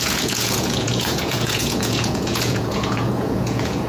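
Clear plastic sleeve around a rolled diamond-painting canvas crinkling and crackling as it is handled, a busy run of sharp crackles for the first two and a half seconds, then fewer and fainter.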